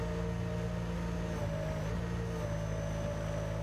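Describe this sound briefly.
Weedoo aquatic workboat's engine running steadily under way, with a thin high whine above it and small shifts in pitch.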